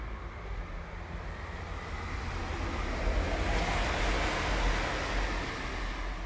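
A road vehicle passing, its noise swelling to a peak about halfway through and then fading away, over a steady low rumble.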